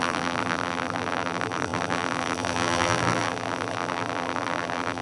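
Hot-air rework station blowing steadily over the phone board to soften the resin around the power-management chip at about 180–200 degrees, with a steady hum beneath the hiss. The hiss swells a little around the middle, with a faint high whistle.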